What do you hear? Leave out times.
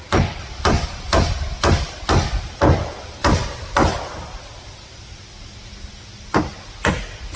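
Hammer blows on wood, driving nails into the coop's wooden framing.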